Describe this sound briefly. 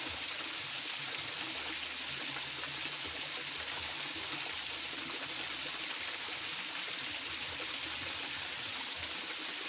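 Shallow stream water rushing over rocks, a steady unbroken flow.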